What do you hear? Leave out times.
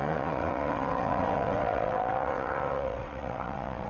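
Porsche 911 (993) air-cooled flat-six with a Fister exhaust accelerating hard.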